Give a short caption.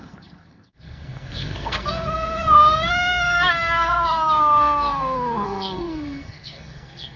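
A cat yowling.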